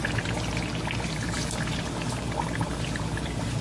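Battered onion rings deep-frying in a pan of hot oil: a faint, steady sizzle with scattered small crackles as the batter browns to a crisp in the last stage of frying.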